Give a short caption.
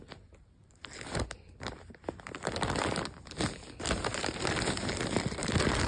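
Plastic poly mailer bag crinkling and rustling as it is handled and rummaged through.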